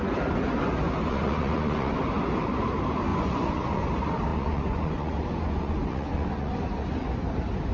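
New York City subway train running through the station, a steady rumble that slowly fades, with a faint motor whine that dies away partway through.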